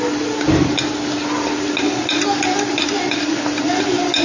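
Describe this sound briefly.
Metal spoon clicking and scraping against a steel spice tray and an aluminium cooking pot, with scattered sharp clicks. Chicken and peas sizzle in oil underneath, over a steady low hum.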